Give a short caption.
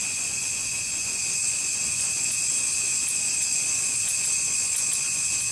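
Low-current electric welding arc, set to about 40–45 amps, running steadily as it welds the butt joint of a thin carbon-steel bandsaw blade: a steady high-pitched hiss with a few sharp crackles.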